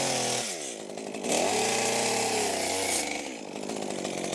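Two-stroke gas chainsaw cutting a shallow girdling ring around a small tree trunk, just into the bark's growth layer. Its engine revs high, drops back about a second in, climbs again, and drops once more before rising near the end.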